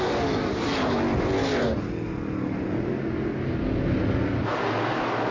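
A pack of Midwest Modified dirt-track race cars passes close by at speed. Their engine pitch drops as each car goes by, then the sound fades as they run away down the straight. About five seconds in, it switches suddenly to more distant engine noise from the pack further around the track.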